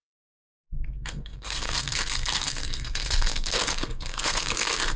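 Crinkling and tearing of a trading-card pack wrapper, with quick clicks of cards being handled, starting abruptly about a second in.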